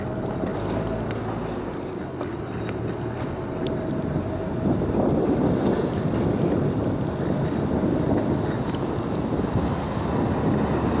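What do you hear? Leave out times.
Wind rushing over the microphone of a camera on a Brompton folding bicycle riding along a wet street, with the hiss of the wet road and the low, steady running of a lorry's engine just ahead.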